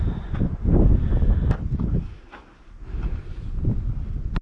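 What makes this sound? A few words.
wind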